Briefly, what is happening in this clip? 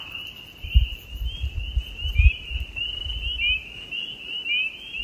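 Chorus of spring peepers: many short, rising peeps overlapping in a continuous high band.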